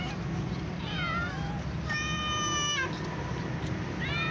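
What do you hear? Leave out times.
Several kittens and cats meowing, high pitched and repeated, about seven meows, some overlapping.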